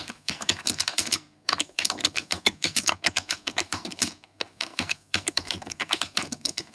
Sound effects > Objects / House appliances
CMPTKey Cinematis RandomFoleyVol5 Peripherals Keyboard Generic Typing Normal
Steady, rhythmic typing with clear mechanical clicks. This is one of the several freebies from my Random Foley | Vol.5 | Peripherals | Freebie pack.
clicks, foley, keyboard, keystrokes, mechanical, neutral, peripheral, rhythmic, steady, typing